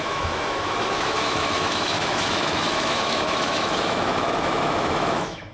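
Dyson V11 cordless stick vacuum with its soft roller cleaner head running on a hardwood floor on its medium power setting: a steady rush of motor and airflow with a faint high whine, fading out about five and a half seconds in.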